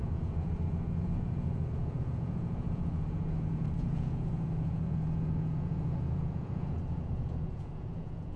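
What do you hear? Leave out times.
Inside a KiHa 54 diesel railcar: the diesel engine drones steadily under the floor together with the rumble of the running gear as the train travels.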